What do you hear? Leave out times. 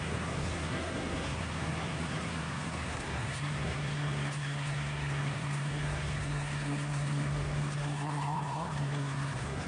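Yanmar tractor's diesel engine running steadily while driving steel cage wheels through paddy mud.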